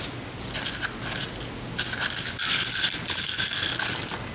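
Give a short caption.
Hand handling of beading supplies: a few soft clicks early.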